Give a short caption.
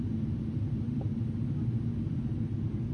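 Jet airliner cabin noise in flight, heard from inside the cabin while descending to land: a deep, steady rumble of engines and airflow that stays even throughout, with a faint high whine above it.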